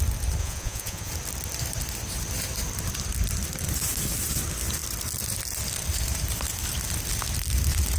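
Open fire of wood and dried herbs burning, with scattered sharp crackles and pops over a steady low rumble.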